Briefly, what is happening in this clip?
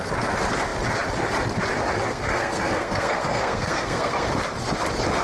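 Several people running in boots on a dirt and gravel track: a quick, steady patter of footfalls.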